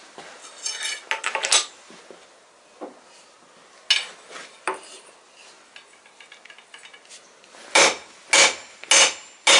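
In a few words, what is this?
hammer and anvil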